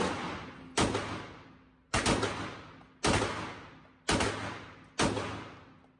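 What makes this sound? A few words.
pistol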